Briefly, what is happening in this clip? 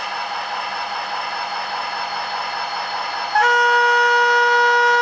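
Sound decoder of an OO gauge model of a Northern Ireland Railways class 111 diesel locomotive, played through the model's small speaker.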